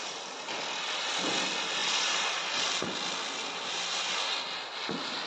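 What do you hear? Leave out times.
A ground-spinner firecracker (chakri) spinning and hissing steadily as it sprays sparks. Several sharp pops come through it.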